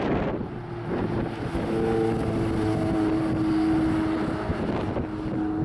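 Ferrari 488 GTB's twin-turbo V8 running at a steady pitch as the car drives away through a corner. Wind buffets the microphone, loudest in a rush right at the start.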